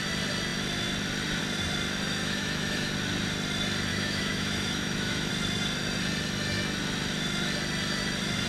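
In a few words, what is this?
machine hum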